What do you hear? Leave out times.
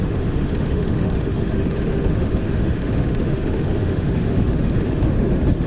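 ER2R electric multiple unit under way, heard from inside the car.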